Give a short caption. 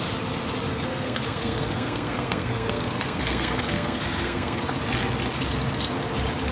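Steaks topped with mayonnaise sizzling steadily in hot oil in a stainless steel frying pan, with fine crackling throughout.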